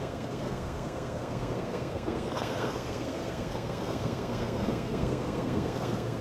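Choppy inlet water sloshing and wind buffeting the microphone, under the low, steady hum of an outboard motor idling, with a brief thump near the end.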